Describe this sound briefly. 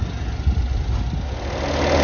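Honda Acty mini truck's small three-cylinder engine idling steadily.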